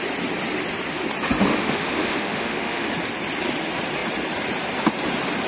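Rushing water of a shallow, fast river running over rocks in rapids, a steady noise throughout. Two brief, sharper sounds stand out, one about one and a half seconds in and another near five seconds.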